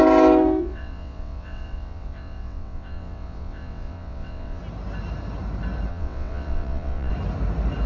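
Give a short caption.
Union Pacific diesel freight train.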